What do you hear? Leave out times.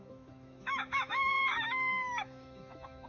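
Several roosters crowing one after another, about ten crows in all.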